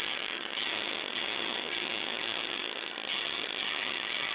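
Rotary swaging machine running with a loud, steady mechanical din as a cartridge heater is worked through its hammering dies.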